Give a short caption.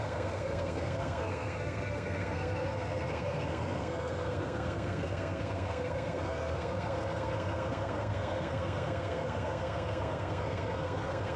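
Steady low kitchen hum.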